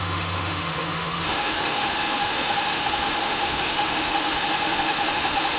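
Power drill running under load, a 1/8-inch Spyder Mach Blue bit cutting into a hardened steel shaft. The sound shifts and gets a little louder about one and a half seconds in.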